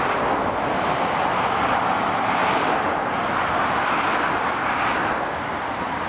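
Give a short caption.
Motorway traffic.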